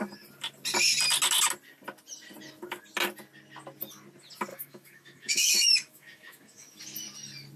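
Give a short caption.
Pieces of scrap wood handled and set down on a wooden tabletop: scattered knocks and clacks.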